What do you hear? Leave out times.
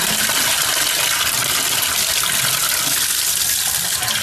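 Bathtub tap running steadily, water splashing into the tub and draining freely down the open drain with its stopper out, flushing the freshly cleared drain pipe.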